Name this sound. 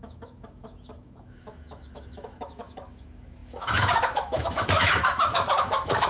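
hen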